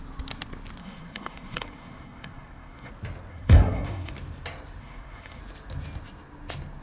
Sollefteå, Sverige - Posting a letter
On the World Listening Day of 2012 - 18th july 2012. From a soundwalk in Sollefteå, Sweden. Dropping a letter in the mailbox opposite the beer brewery in Sollefteå, then taking a picture of the same. WLD